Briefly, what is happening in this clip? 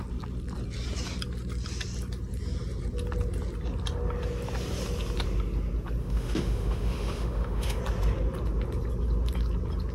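A domestic cat eating dry kibble: steady chewing with many small crisp crunches.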